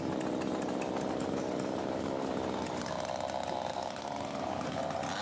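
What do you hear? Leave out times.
Proyama gasoline chainsaw running with a wavering pitch.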